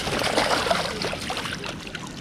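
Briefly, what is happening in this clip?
Creek water splashing and trickling.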